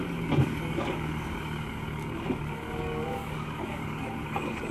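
Diesel engine of a small dump truck running steadily while its hydraulic hoist tips the bed to dump a load of soil, with a single knock about half a second in.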